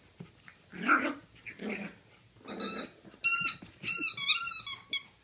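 Puppies play-fighting: a few short low growls, then from about three seconds in a run of about four high, wavering squeaks.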